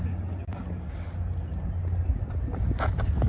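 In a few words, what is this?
cricket bat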